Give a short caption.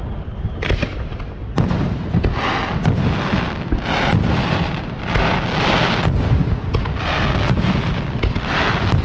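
Aerial fireworks display.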